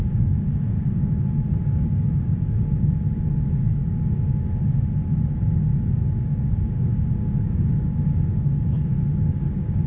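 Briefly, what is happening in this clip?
Steady low rumble of airliner cabin noise on board a Boeing 787-9 in flight, with a thin steady whine above it.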